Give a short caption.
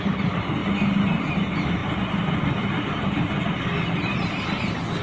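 Combine harvester running steadily as it cuts paddy, an even engine drone without breaks.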